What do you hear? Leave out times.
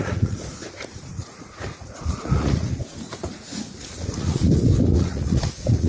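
Draft horses moving about close by on hay and snow.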